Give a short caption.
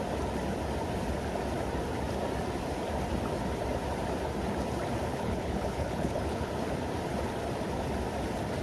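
Small jungle waterfall and stream rushing steadily over rocks into a pool.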